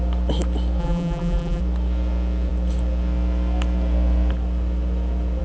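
Steady low electrical mains hum with a handful of separate, widely spaced clicks from a computer mouse and keyboard.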